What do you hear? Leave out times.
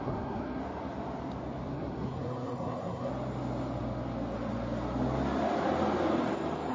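A large vehicle's engine running amid road traffic noise.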